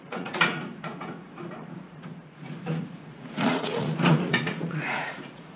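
Ratchet spanner clicking and metal tools clinking while bolts are worked at a pickup's front bumper. The clicks come in short clusters, a brief one near the start and a longer, louder run about three and a half seconds in.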